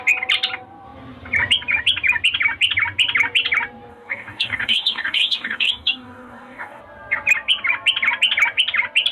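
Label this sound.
bulbul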